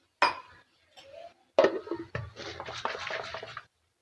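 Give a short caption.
Wooden spatula stirring a thick masala paste in a non-stick kadai: wet scraping in short irregular bursts with occasional sharp knocks of the spatula against the pan.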